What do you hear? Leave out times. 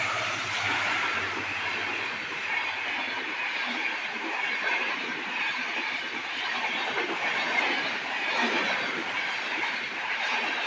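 An express passenger train passes close at full speed.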